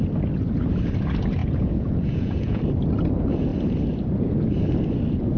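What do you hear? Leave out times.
Wind buffeting the microphone on a boat at sea: a loud, steady low rumble.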